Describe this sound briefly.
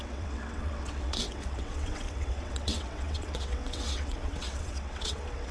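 Close-up eating sounds of people eating rice and curry with their fingers: irregular wet smacks, squelches and small clicks of chewing and of fingers mixing rice on steel plates, over a steady low hum.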